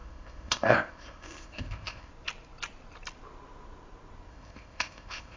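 Close-miked eating sounds of a man eating stew and rice with a spoon: chewing and lip-smacking heard as short sharp clicks at irregular intervals, with light spoon touches. The loudest click comes about half a second in.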